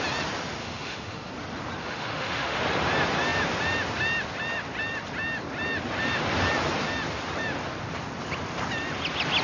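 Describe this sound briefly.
Gulf surf breaking on a sand beach, swelling and fading in slow waves. Laughing gulls call over it in runs of quick repeated notes.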